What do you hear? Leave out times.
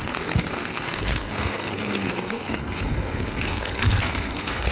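Plastic packaging crinkling and rustling as hands open a courier poly mailer and handle a suit in its clear plastic wrapper, with a few dull thumps of handling.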